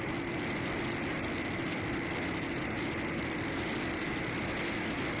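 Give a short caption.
Steady engine drone and road noise inside a vehicle cruising at highway speed, with a constant low hum and a steady high whine.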